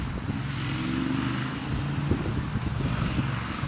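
Outdoor background noise: wind on the microphone over a steady low rumble, with a few faint knocks about halfway through.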